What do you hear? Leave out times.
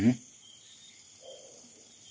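Crickets chirping in a steady run of short repeated pulses.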